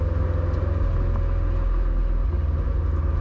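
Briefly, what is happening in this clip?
A 2021 Subaru WRX STI's turbocharged 2.5-litre flat-four boxer engine idling through its stock quad-tip exhaust with a steady low rumble.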